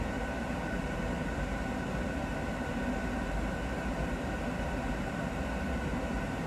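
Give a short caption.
Riello 40 power gas burner running on a steam boiler.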